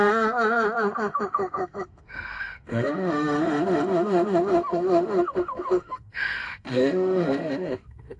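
Donkey braying: long, wavering honks on the out-breath alternate with short, higher wheezing notes on the in-breath, three cycles in a row.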